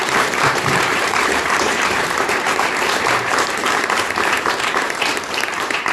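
Audience applauding, many hands clapping together; the clapping thins out near the end.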